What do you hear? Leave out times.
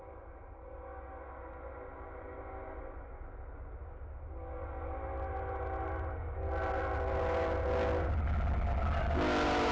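Approaching freight locomotive of a short intermodal train sounding its air horn in a series of long blasts, each a chord of several notes, getting louder as it nears.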